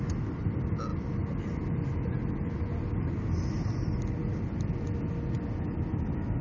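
Steady cabin noise of a jet airliner heard from a window seat over the wing during the descent to land, with flaps extended: a loud, even rumble of engines and rushing air with a faint steady whine.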